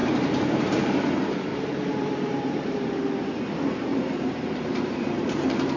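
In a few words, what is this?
bus engine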